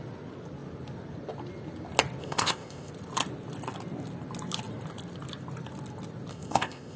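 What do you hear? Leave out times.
German Shepherd chewing and crunching raw chicken feet.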